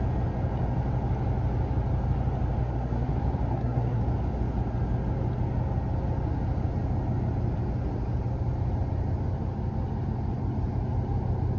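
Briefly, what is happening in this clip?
Low, steady rumble of a car carrier ship's engine and propeller as it leaves the pier, with water churning in its propeller wash.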